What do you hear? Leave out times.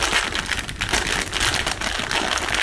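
Small clear plastic bag of screws crinkling as it is handled and opened to get out a long screw.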